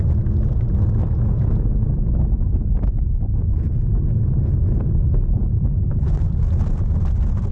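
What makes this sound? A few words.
wind noise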